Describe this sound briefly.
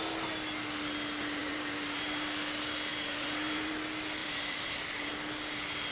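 Black & Decker Collector corded hand vacuum with a 3-amp motor running steadily, its pitch rising and dipping slightly now and then as it is moved about over the floor.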